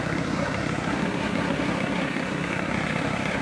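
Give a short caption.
Petrol engine of an MXR4500i inverter generator running steadily under the load of a MIG welder on its maximum setting.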